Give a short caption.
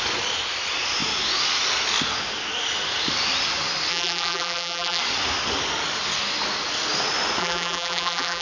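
Several Tamiya TT-01 electric RC touring cars racing, their motors whining up and down in pitch as they accelerate and slow, with a few sharp knocks.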